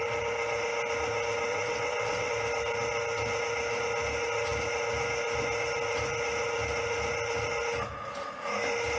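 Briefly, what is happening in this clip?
Electric drain-snake machine running steadily, its spinning cable being fed down a toilet drain line to clear a blockage.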